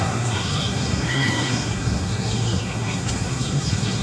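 Birds chirping: a few short high whistles, then a quick run of falling chirps through the second half, over a steady low outdoor rumble.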